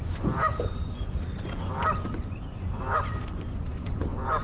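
A goose honking: four short, hoarse calls, about one every second to second and a half, like a dog with laryngitis.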